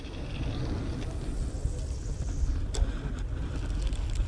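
Wind buffeting the microphone, a steady, fluctuating low rumble, with a few faint clicks over it.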